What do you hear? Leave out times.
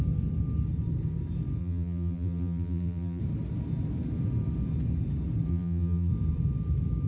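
Cabin noise inside a US-Bangla ATR 72 turboprop in flight: a loud, steady low drone of the engines and airflow, with a faint steady higher hum held above it.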